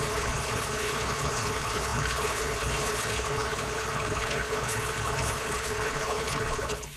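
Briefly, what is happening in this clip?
Well-worn metal lathe running steadily under power feed while a high-speed steel tool takes a light cut. Its motor and gearing give a steady hum with a few steady tones.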